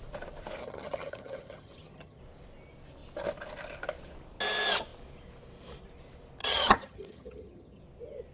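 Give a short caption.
Birds singing, with a repeated high trill that comes and goes, over scattered knocks of timber beams being handled and fitted.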